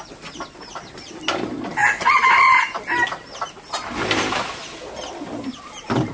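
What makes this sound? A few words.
rooster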